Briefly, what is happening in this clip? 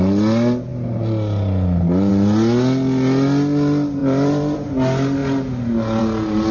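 Small tractor's engine revving up and down repeatedly as it pulls through deep mud, its pitch rising, falling back, and climbing again several times.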